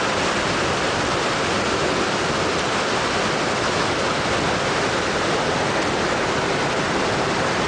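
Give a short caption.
Steady loud rush of river water pouring through a dam's spillway during an ice release.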